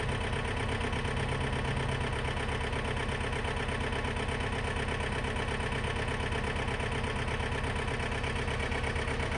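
A steady engine drone running evenly and unchanged throughout.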